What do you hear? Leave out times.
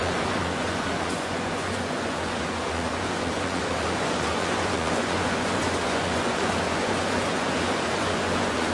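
Loud, steady roar of machinery in a power-plant hall.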